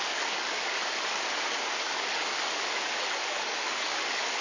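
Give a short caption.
Shallow rocky stream flowing over stones close to the microphone: a steady, even rush of water with no change in level.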